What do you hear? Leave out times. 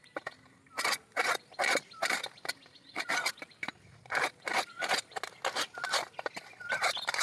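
Knife slicing a green bell pepper on a steel plate.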